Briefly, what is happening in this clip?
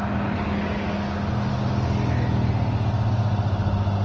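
Heavy truck's diesel engine running hard under load.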